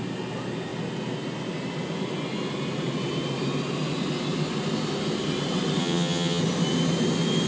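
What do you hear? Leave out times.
Jet airliner's engines heard from inside the cabin over the wing, spooling up for takeoff: a rising whine over a steady roar that grows louder throughout.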